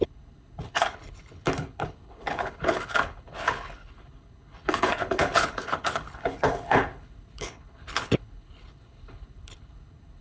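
Hands handling unboxing packaging: a white cardboard inner box and plastic parts rustle and scrape in irregular bursts with a few sharp clicks, stopping about eight seconds in, followed by a couple of faint ticks.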